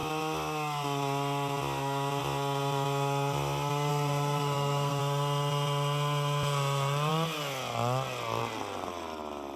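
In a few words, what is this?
ice auger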